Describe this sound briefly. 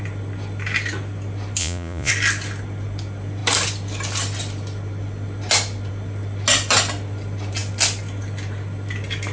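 Eggs tapped and cracked on the rim of a bowl, with shells breaking and being pulled apart: a series of scattered sharp cracks and clicks.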